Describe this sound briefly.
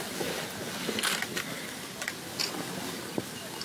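Camera shutters clicking now and then in a hushed crowd.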